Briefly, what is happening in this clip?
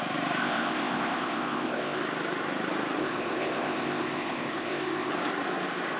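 A motor vehicle passing.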